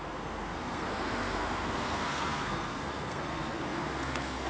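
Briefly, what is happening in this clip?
Road traffic passing on a wet road.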